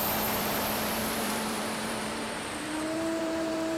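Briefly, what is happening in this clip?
Onboard audio of a Mako flying wing in flight: the electric motor and propeller whine steadily under loud wind rush.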